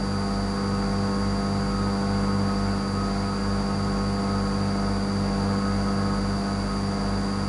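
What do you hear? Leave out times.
Syil X5 Pro CNC mill running a program, its spindle turning an end mill that cuts aluminium stock.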